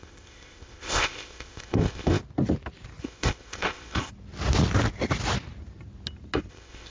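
Irregular knocks, taps and short scuffing noises from fishing gear being handled on a plastic kayak while a hooked fish is landed, with a denser cluster of noises about halfway through.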